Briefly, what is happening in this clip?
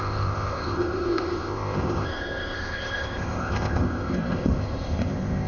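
Arctic Cat MudPro ATV's freshly swapped engine running at low speed as the machine crawls over brush and fallen branches.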